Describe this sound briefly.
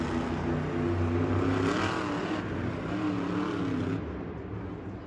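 Monster truck Bakugan Dragonoid's engine revving hard and unevenly through a wheelie run, its pitch rising and falling with the throttle.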